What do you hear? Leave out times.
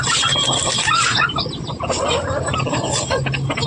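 Birds calling and chickens clucking, with scattered clicks and scrapes as a catfish is sliced against a blade, over a low steady hum.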